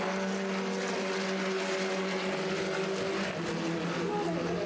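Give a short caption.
Formula Regional single-seater race car engines running hard on the circuit.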